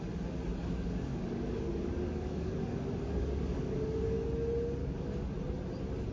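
Interior running noise of a New Flyer DE60LFR diesel-electric hybrid articulated bus (Cummins ISL diesel with Allison EP50 hybrid drive): a steady low rumble with a whine that rises slowly in pitch through the middle.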